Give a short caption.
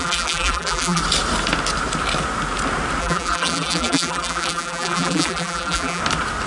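A sheet of origami paper being folded and creased by hand.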